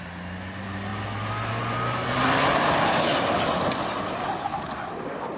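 A car engine running hard as the car slides sideways on a gravel road. About two seconds in, the spinning tyres spraying gravel and dust become the loudest sound, then fade as the car passes.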